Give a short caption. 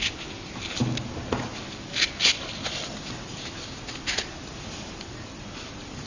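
Grey canvas watch strap with a steel buckle being handled and flexed in the hands: soft, scattered rustles, scrapes and light clicks.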